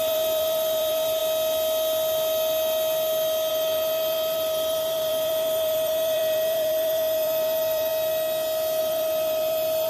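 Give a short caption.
Studer S40 universal cylindrical grinder running with a steady hum and two short hisses.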